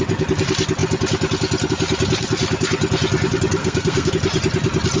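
Small outrigger-boat engine running steadily with a quick, even chugging.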